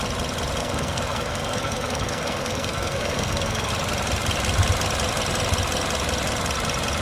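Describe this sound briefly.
Suzuki Ertiga's 1.4-litre petrol engine idling steadily, heard close up with the bonnet open.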